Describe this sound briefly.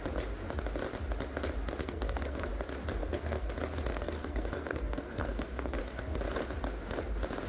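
Fireworks display going off continuously, a dense crackling and popping of bursting aerial shells.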